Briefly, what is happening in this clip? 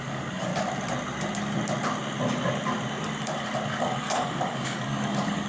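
Towmotor forklift's engine running steadily as it pushes a heavy ship cradle on wheeled dollies, with many scattered sharp clicks and creaks over it.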